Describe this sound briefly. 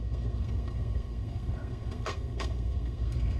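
Sharp plastic clicks and knocks as an inner cover of a projector is pulled and pried at without coming free, because it is still held in by a missed screw.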